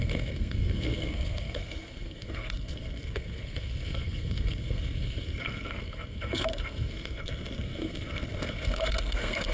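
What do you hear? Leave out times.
Mountain bike ridden fast down a rough dirt forest trail with the camera riding along.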